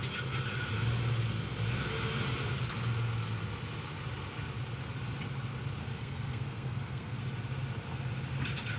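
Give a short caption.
Ford F-150 pickup's engine running low and steady as it tows a fifth-wheel trailer slowly forward.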